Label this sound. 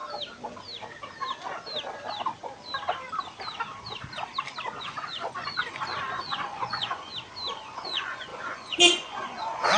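chicken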